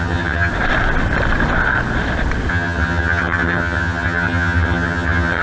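E-mountain bike riding on a dirt singletrack, heard quietly: a steady high whine with scattered light ticks and rattles from the bike on the trail.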